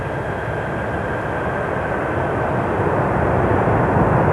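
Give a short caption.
Airbus A340-600 airliner's four Rolls-Royce Trent 500 jet engines during the landing rollout just after touchdown.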